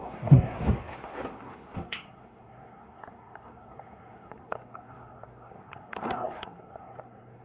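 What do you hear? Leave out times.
Knocks, bumps and handling noise from a person climbing up into an old building's wooden attic, with the camera jostled.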